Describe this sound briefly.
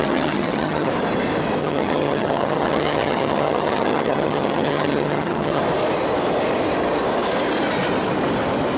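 Freight cars of a long mixed freight train (tank cars and covered hoppers) rolling past close by. Their steel wheels clack over the rail joints in a steady, loud rush.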